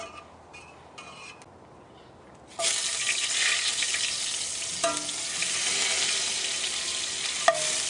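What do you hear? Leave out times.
Knocks and clatter of kitchen work.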